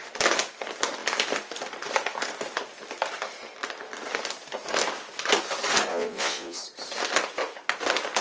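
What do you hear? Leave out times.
Plastic postal mailer bag crinkling and tearing as it is pulled open by hand, a continuous run of irregular crackles and rips.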